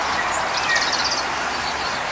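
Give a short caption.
Small songbirds chirping.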